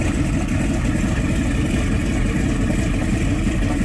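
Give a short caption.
Republic P-47 Thunderbolt's Pratt & Whitney R-2800 eighteen-cylinder radial engine running steadily and loudly, warming up just after a cold start.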